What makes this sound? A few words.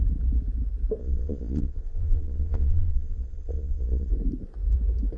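underwater water flow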